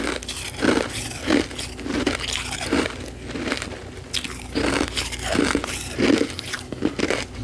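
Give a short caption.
A person chewing and crunching bites of carbonated ice pillow, frozen carbonated drink full of trapped bubbles that makes it crisp and hollow.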